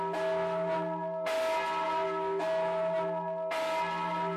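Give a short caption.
Church bell cast in 1926, swinging and rung from close by inside its belfry, ringing as the call to mass.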